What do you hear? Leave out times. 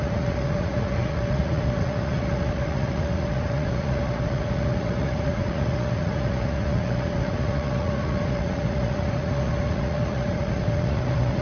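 Steady cabin noise of a Boeing 787-9 in flight, heard from a window seat beside its GE GEnx engine: a low, even rumble of engines and airflow with a steady hum on top.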